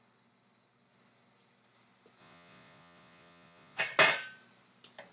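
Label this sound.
pan lid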